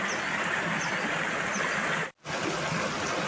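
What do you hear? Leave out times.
Outdoor nature ambience: a steady hiss like running water.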